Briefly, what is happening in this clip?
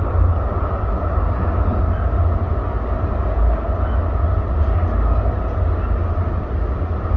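Inside a Siemens SD160 light rail car running at speed: a steady heavy low rumble from the wheels on the track, with a steady whine above it.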